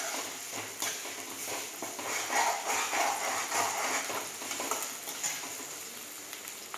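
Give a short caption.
Onion and ginger-garlic masala frying in oil in a metal kadai, sizzling steadily while a metal spoon stirs it with frequent clicks and scrapes against the pan.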